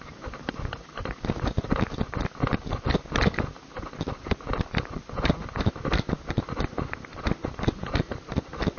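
Trotting horses' hooves and a rattling harness sulky, heard through a camera riding on the sulky: irregular sharp knocks several times a second.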